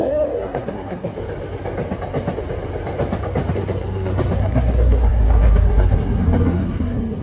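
Commuter train passing close by over a grade crossing: the tail of its horn ending about half a second in, then a steady run of wheel clicks over the rail joints and rolling noise. Near the end the locomotive pushing at the rear goes by, bringing a deeper engine rumble and a steady hum.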